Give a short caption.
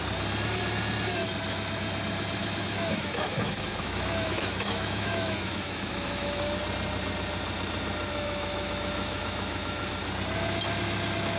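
Tractor's diesel engine running under load, powering the hydraulic crane on a forestry log trailer, its pitch rising and falling as the crane moves.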